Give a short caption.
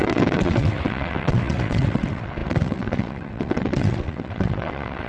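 Large aerial fireworks display: many shells bursting in quick succession, a dense, unbroken barrage of booms and crackles overlapping one another.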